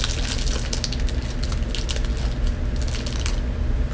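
Clear plastic snack-cake wrapper crinkling and crackling in the hands, in quick irregular bursts that thin out near the end, over a steady low hum.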